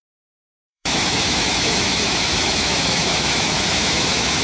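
Steady rushing of a large waterfall, starting abruptly about half a second in after silence.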